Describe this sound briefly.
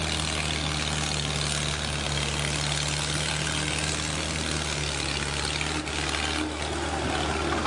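Mahindra Arjun 605 tractor's diesel engine running steadily at an even pitch while hauling a fully loaded soil trolley, working under heavy load.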